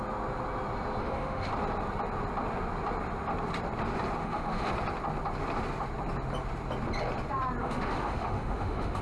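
Inside the cab of an Irisbus Citelis CNG city bus under way: the engine and road noise run steadily, with small rattles and clicks from the bus body and a brief squeak about three quarters through as it nears a stop.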